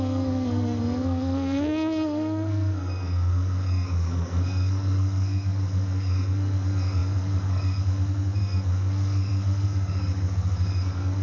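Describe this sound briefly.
Multirotor drone's electric motors and propellers whirring in flight, heard close from the drone's own camera.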